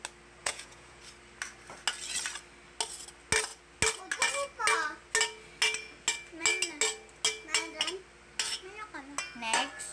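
Metal spoon scraping and clinking against a steel plate and a stainless steel mixing bowl as chopped onion and chilies are pushed off the plate. The sharp clinks are rapid and irregular, with some squeaky scraping.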